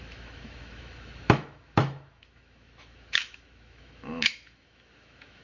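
Glock 42 green gas airsoft pistol's slide and takedown parts clicking as the pistol is worked to get the slide off: about four sharp clicks spread over a few seconds. The slide is stiff and not coming off readily.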